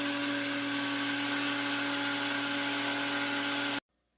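Countertop blender motor running at a steady high speed, blending a smoothie: a strong steady hum under a loud whir. It cuts off abruptly about four seconds in.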